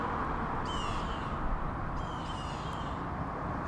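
Smartphone's Magic Finder app sounding its alert, a short high chirping beep repeating about every second and a half, signalling that the Bluetooth tracker tag is out of range. A steady background hiss runs underneath.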